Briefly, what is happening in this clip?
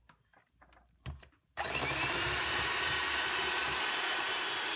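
Handheld electric mixer beating eggs and sugar in a stainless steel bowl.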